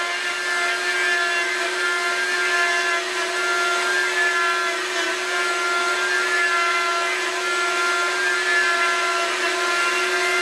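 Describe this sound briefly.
A click.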